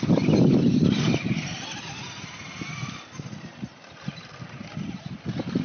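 Traxxas Rustler RC truck's motor whining as it drives on a dirt track, the high whine rising and falling in pitch over a low rumble. It is loudest about half a second in, drops away as the truck drives off, and picks up again near the end.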